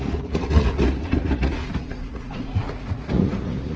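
Stainless-steel kitchen sink being scrubbed with soap by gloved hands and a bristle brush: wet rubbing with irregular knocks and clicks against the steel. A low steady hum comes in near the end.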